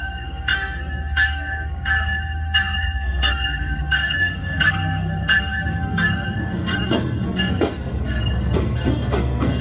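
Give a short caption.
Long Island Rail Road bi-level push-pull train passing.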